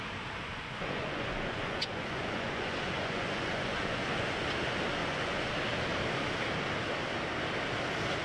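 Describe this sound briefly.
Ocean surf washing over a rocky shore, a steady wash of noise mixed with wind.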